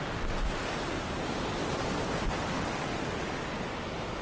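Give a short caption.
Strong wind and rough sea rushing past a sailing yacht, a steady noisy hiss that builds slightly.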